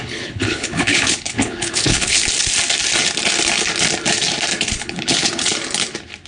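Foil trading-card booster pack crinkling and crackling as it is handled and opened, busiest in the middle and dying away near the end.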